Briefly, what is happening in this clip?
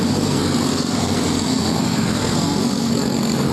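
Racing karts' engines running at high revs as a pack of karts laps the circuit, their pitch rising and falling as they accelerate and pass.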